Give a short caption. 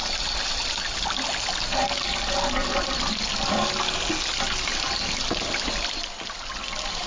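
Water pouring and splashing out of an RV water heater's anode port as the tank is flushed with a garden-hose rinser wand, washing out scale.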